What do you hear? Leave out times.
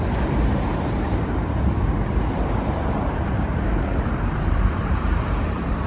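Honda Rebel 500's 471 cc parallel-twin engine idling steadily through an aftermarket muffler.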